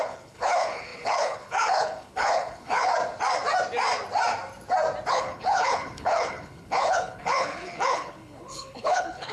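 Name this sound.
dog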